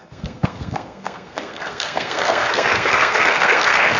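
Audience applause: a few scattered claps at first, swelling about halfway through into steady clapping from the crowd.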